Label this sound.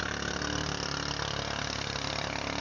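boat engine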